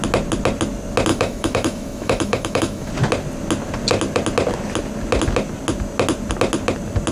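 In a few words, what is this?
clicks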